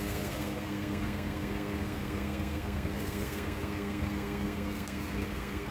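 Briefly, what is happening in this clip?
A steady machine hum with a low, held drone. A faint hiss comes and goes over it.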